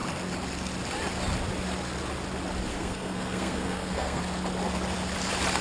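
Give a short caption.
Swirling tidal current rushing around a paddleboard, with wind buffeting the microphone: a steady rushing hiss.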